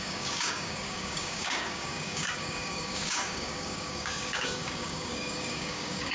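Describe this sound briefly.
Automated pneumatic shoe-making machine running.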